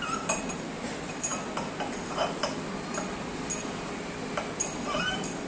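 A glass stirring rod clinking lightly and irregularly against the inside of a small glass beaker as ash is stirred into water, with the sharpest clink about four and a half seconds in.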